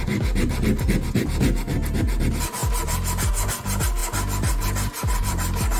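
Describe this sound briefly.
Sandpaper rubbed back and forth in rapid short strokes over the bare, corroded metal of a diecast model car body, a continuous scratchy rasping.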